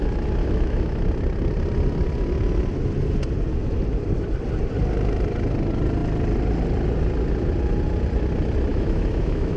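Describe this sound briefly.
Go-kart engine heard from on board while racing, running loud and steady, its pitch rising and falling repeatedly as the throttle opens and closes.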